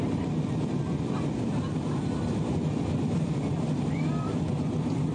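Steady airliner cabin noise heard from a window seat: the low, even rush of the jet engines and airflow during the descent.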